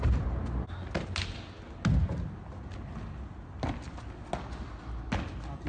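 Trainers hitting paving stones as a freerunner lands, dives and runs: a string of sharp thuds and slaps, the loudest about two seconds in.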